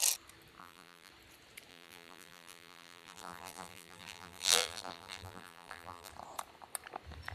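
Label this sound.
charcoal grill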